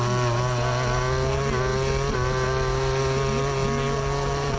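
Onboard sound of a Yamaha YZR-M1 MotoGP bike's inline-four engine at high revs, loud and steady, its pitch creeping slowly upward as the bike accelerates out of a corner onto a straight.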